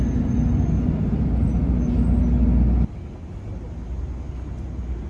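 Road traffic: a motor vehicle's engine running with a low rumble and a steady hum. It cuts off abruptly a little over two and a half seconds in. Quieter street ambience follows.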